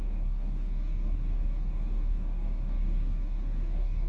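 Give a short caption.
Semi-truck's diesel engine idling: a steady, unchanging low rumble.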